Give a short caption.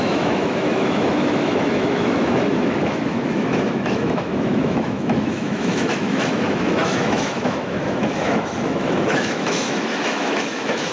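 Long freight train passing close by.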